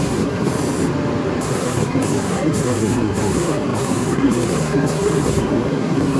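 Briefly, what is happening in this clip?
Aerosol spray-paint can hissing in repeated bursts, switching on and off, over a steady low background noise.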